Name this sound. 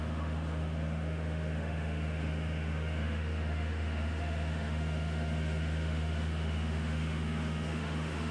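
tractor engine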